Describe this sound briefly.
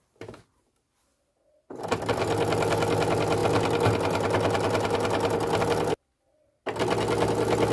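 Baby Lock Soprano sewing machine stitching free-motion at a steady, fast speed, feed dogs lowered and a free-motion foot on. It runs in four long stretches, stopping briefly between them.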